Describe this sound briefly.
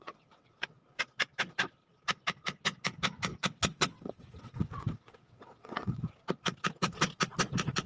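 Claw hammer driving a nail into a bamboo stake.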